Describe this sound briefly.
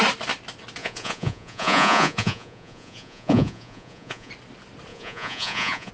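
Handling noise from a CRKT Lake 111 lockback folding knife.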